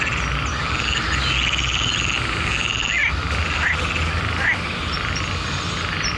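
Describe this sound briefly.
A chorus of swamp frogs calling at night after rain: many overlapping croaks and chirping calls over a steady trill.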